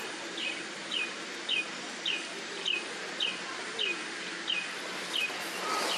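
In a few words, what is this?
bird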